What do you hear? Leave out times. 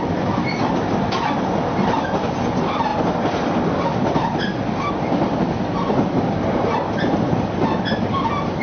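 Interior running noise of a JR Kyushu 815 series electric multiple unit at speed, heard from just behind the driver's cab: a steady rumble of wheels on rail with scattered clicks and rattles.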